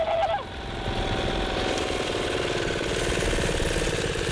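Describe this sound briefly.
Minibike engine running as the bike is ridden, its pitch drifting with the throttle.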